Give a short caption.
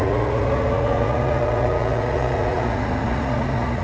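Suzuki GSX-R1000 K2 inline-four engine running while being ridden, its pitch rising and falling several times, over a steady low rumble.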